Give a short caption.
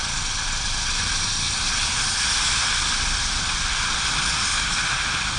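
Steady rush of wind and road noise from a motorcycle riding along a rain-wet road.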